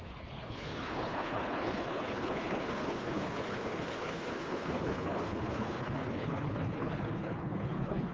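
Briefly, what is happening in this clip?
Boeing 727's three rear-mounted Pratt & Whitney JT8D turbofans at takeoff power as the jet lifts off and climbs out.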